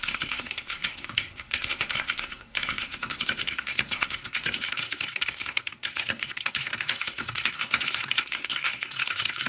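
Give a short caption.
Typing on a Nixeus Moto V2 mechanical keyboard with clicky Kailh Blue switches: a fast, dense stream of key clicks.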